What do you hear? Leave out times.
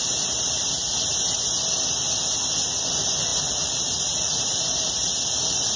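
Iwata Supernova spray gun hissing steadily as clear coat is sprayed.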